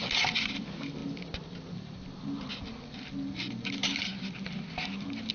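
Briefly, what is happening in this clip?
Dry crackling rustles and sharp clicks of wood-shaving bedding, disturbed as a Colombian red-tail boa shifts its coils while swallowing a rat.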